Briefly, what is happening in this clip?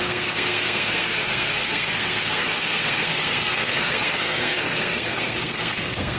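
Tenias continuous almond harvester running while harvesting along the tree row: loud, steady engine and machinery noise with a strong hiss.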